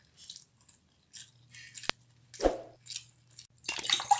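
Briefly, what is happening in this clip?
Eating a crispy fried shrimp fritter: scattered crisp crunches and chewing, with clicks of a knife and fork on a plate.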